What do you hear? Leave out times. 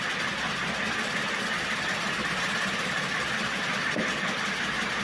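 Matsunichi CS-149 metal-bladed ceiling fan running: a steady whir of its motor and blades.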